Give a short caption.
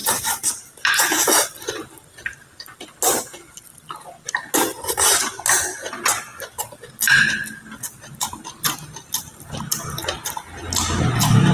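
Eating at a table: chopsticks clicking against a plate and bowl, with chewing and noodle-slurping mouth sounds, in scattered short clicks and smacks.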